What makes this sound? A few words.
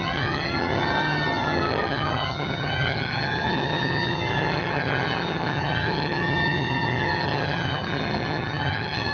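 police siren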